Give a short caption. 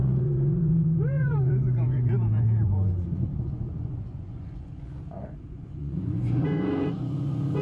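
Corvette's LS3 6.2-litre V8 with aftermarket intake and exhaust, heard from inside the cabin.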